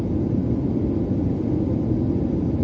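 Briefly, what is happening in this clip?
Steady cabin noise of a twin-engine jet airliner in flight, heard from a window seat: the wing-mounted turbofan and the rushing airflow make an even, low rumble.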